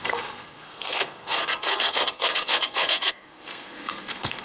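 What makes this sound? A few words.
knife scraping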